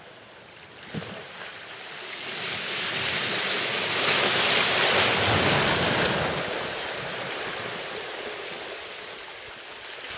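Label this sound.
ocean waves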